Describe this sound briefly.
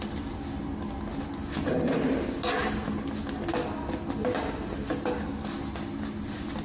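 Spatula scraping and knocking against a nonstick frying pan while stirring thick halwa.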